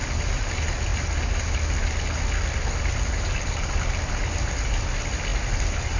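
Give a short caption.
Steady background noise: an even hiss with a low rumble underneath and no distinct events.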